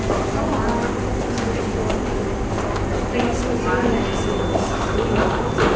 Sounds in main corridor of the Royal Hallamshire Hospital in Sheffield near main lifts.